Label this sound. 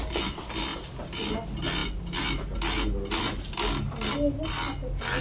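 racquet strings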